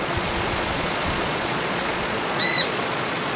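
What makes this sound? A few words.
sparrowhawk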